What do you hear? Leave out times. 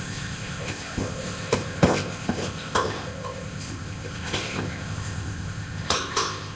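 Metal ladle stirring and scraping tomato curry around an aluminium pot.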